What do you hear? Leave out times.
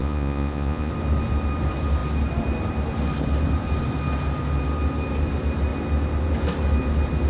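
Trailer concrete pump and the transit mixer truck feeding its hopper, running steadily: a deep diesel rumble with a thin, steady whine above it.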